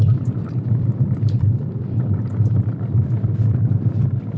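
Wind buffeting the microphone as a steady, fluttering low rumble, with a few faint clicks as clams go into a pot of water.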